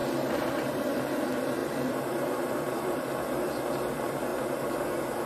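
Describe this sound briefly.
Small taps of a metal solder pick on a chain link.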